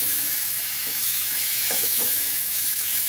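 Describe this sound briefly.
Chopped tomatoes and spices frying in a nonstick pot with a steady sizzle, cooking down into a tomato gravy. A wooden spatula stirs and scrapes against the pot in scattered clicks.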